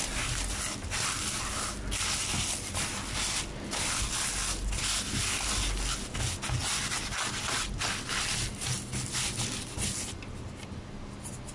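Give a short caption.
Plastic stretch film crinkling and rustling with scattered crackles as hands roll and twist a film-wrapped cookie dough log on a stone countertop.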